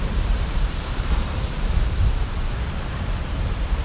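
Steady rushing of a tall waterfall plunging off a cliff, heard close up, with a heavy low rumble.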